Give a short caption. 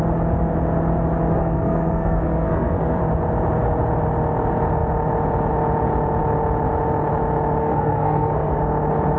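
Motorcycle engine running at a steady cruise under heavy wind noise on the bike-mounted microphone.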